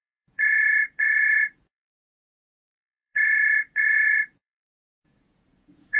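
Telephone ringing in a double-ring pattern: two short beeps in quick succession, a pause, then the pair again. A third ring near the end is cut off by a sharp click.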